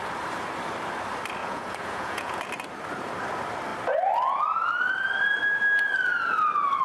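Siren on a vintage International fire engine, starting about halfway through: it rises quickly in pitch, holds for a moment, then falls slowly. Before it there is only steady street and crowd noise.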